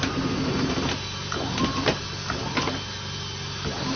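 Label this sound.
RV slide-out motor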